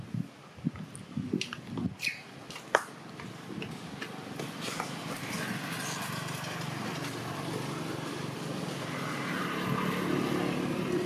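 A few scattered clicks and knocks, then a motor vehicle's engine rising in from about four seconds in and running steadily.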